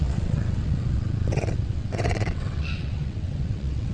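Two short, pulsing calls from a long-tailed macaque, about one and a half seconds in and again just after two seconds, with a faint third call soon after, over a steady low rumble.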